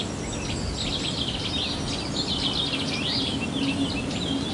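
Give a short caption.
Steady rush of a mountain stream over rocks.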